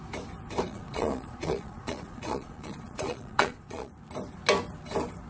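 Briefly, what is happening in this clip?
A perforated metal ladle scraping and stirring through hot salt in a kadai as chickpeas dry-roast in it.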